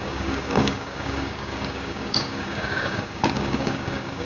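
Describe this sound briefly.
Wooden toy train car pushed by hand along wooden track, its wheels clicking and knocking over the track joints and ramp: about seven separate sharp clicks.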